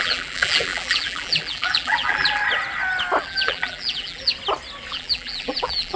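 Chickens in a yard: a steady run of short, high, falling peeps, about three or four a second, with a longer rooster call, stepping down in pitch, a little after one and a half seconds in, and a few short clucks near the end.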